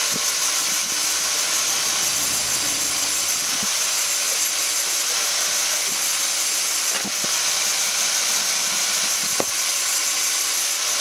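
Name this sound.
hiss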